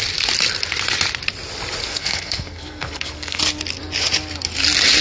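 Footsteps crunching through dry leaf litter and twigs on a woodland path, an irregular run of crackles and snaps. A faint steady hum runs under them from about halfway through until near the end.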